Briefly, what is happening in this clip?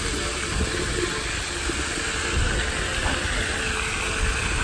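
Steady splashing hiss of a park fountain's jets falling back into its pond.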